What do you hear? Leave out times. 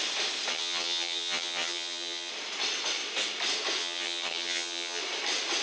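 EF210 electric freight locomotive passing close by.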